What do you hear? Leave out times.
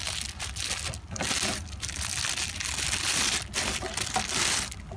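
Clear plastic bag and bubble wrap crinkling and rustling in irregular handfuls as a ukulele is unwrapped, with a couple of brief lulls.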